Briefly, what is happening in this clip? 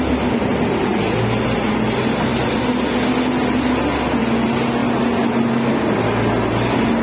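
Schwing shotcrete machine running loud and steady, a mechanical drone with a humming tone that shifts up and down in pitch and a pulsing low rumble underneath.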